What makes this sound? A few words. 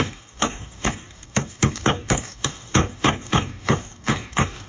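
hammer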